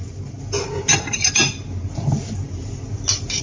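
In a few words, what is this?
running water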